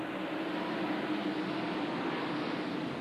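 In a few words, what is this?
race cars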